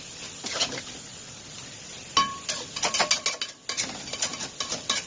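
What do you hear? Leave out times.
Flat metal spatula stirring and scraping chicken pieces through thick gravy in a metal pan over a low sizzle.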